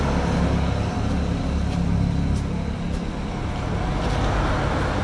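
A 1985 Yamaha motorcycle's small single-cylinder engine idling steadily.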